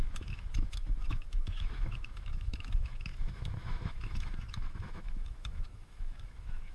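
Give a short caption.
Body-worn action camera rubbing and knocking against a climbing harness and straps, with wind rumble on the microphone and scattered clicks and rattles of harness gear as the wearer moves through a ropes course.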